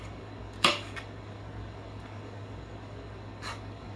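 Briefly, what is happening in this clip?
Kitchen knife chopping on a plastic cutting board: a handful of sharp, separate knocks, irregularly spaced.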